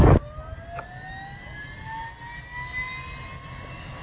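Loud rushing and buffeting from a Leonardo helicopter low overhead cuts off abruptly. It gives way to the helicopter's turbine on the ground, a quiet whine rising slowly in pitch as the engine spools up.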